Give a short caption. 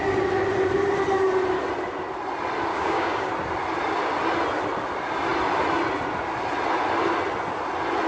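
Passenger train hauled by an EP1M electric locomotive passing close at speed.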